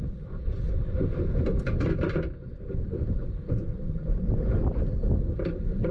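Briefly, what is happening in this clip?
Strong wind buffeting the microphone over choppy water, a steady low rumble with scattered short clicks and knocks.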